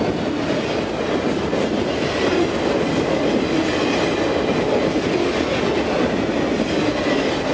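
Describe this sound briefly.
A freight train of autorack cars rolling past: steel wheels rumbling and clacking over the rail joints, with the cars rattling.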